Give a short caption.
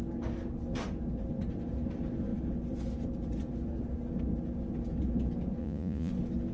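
Inside an ICE high-speed train running at low speed.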